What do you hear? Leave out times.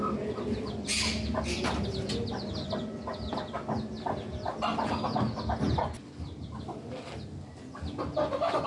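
Birds calling in runs of rapid short notes, with one louder call late on.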